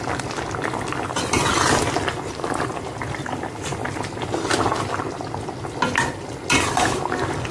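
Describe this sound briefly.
Braised spare ribs, bamboo shoots and mushrooms bubbling steadily at a simmer in a stainless steel pan.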